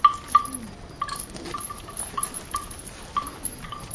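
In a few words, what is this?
animal bell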